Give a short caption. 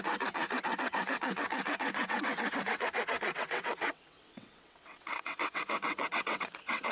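Victorinox Huntsman's small folding wood saw cutting across a thin split-wood slat in quick back-and-forth strokes.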